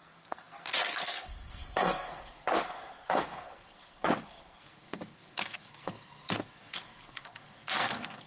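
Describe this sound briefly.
Machete chopping and splitting green bamboo poles: irregular sharp strikes, some in quick runs, with the cracking of the bamboo as it splits.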